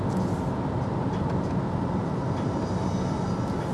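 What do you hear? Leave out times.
Steady road and wind noise inside the cabin of a Volkswagen ID.3 electric car cruising at motorway speed, a low, even rumble with no engine note.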